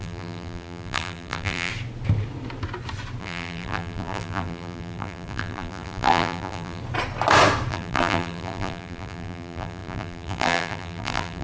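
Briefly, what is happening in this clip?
Plastic back cover of a Samsung Galaxy Note 10.1 (N8000) tablet being pressed onto its frame, its clips snapping into place. Sharp, irregular clicks, some of them loud.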